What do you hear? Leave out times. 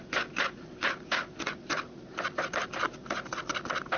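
Kitchen knife slicing sweet bell pepper into strips on a plastic cutting board.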